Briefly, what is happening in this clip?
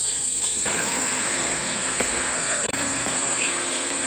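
Many small chicks peeping in short, high chirps, over a steady high-pitched insect drone.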